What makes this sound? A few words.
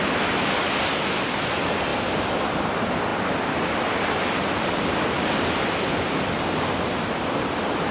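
ocean surf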